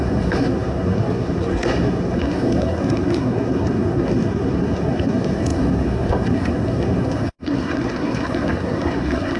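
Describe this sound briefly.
Pan of lentil soup bubbling at a simmer, with a faint steady hum underneath. A few short sharp clicks of kitchen utensils against the pan.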